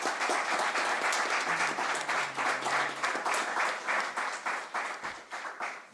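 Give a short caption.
Audience applause.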